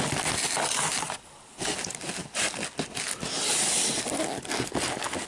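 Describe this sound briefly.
Paperboard takeout box and its paper liner handled close to the microphone: the lid flapped open and paper crinkled and torn in dense crackling bursts.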